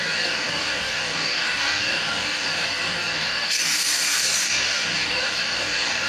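A strip of wood being smoothed by hand, a block tool rubbed back and forth along it in continuous rasping strokes, over a steady low hum.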